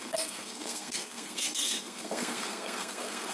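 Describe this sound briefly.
Wooden spatula stirring thick okra gravy in a non-stick frying pan.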